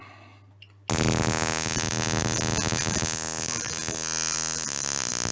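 Spark from a DC CDI ignition on a test bench starts up suddenly about a second in as a loud, steady, rasping buzz of rapid sparks. It means the simulated pickup signal has dropped to 50 Hz (3000 rpm), below the CDI's 5000 rpm rev limiter, so the CDI is firing again.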